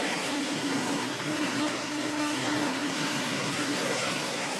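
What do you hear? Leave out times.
Billy Goat Hurricane X3000 leaf blower's Vanguard V-Twin engine running steadily, with the rushing air blast of its fan.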